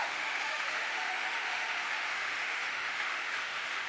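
An audience applauding steadily, tapering off slightly toward the end.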